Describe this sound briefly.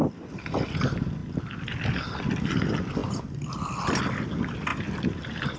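Mountain bike rolling fast down a dirt and gravel trail: tyres crunching over loose surface, with frequent rattles and clicks from the bike and wind buffeting the helmet camera's microphone.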